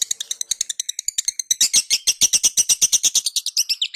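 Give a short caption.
Lovebird ngekek: a few short single chirps.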